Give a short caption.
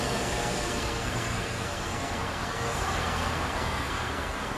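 Road traffic on a city avenue.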